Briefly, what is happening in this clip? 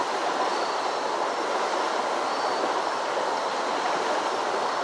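Steady rushing of water in a flooded creek.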